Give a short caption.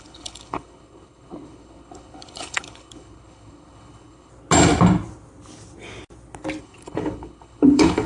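Rice pouring into a pot of chicken broth.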